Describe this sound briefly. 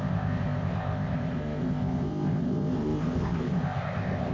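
Turbocharged SR20 four-cylinder of an S-chassis Nissan Silvia drift car, heard from inside the stripped cabin, revving up and down again and again through a drift run.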